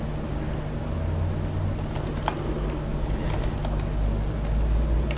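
A few faint, scattered clicks from a computer keyboard and mouse, over a steady low hum.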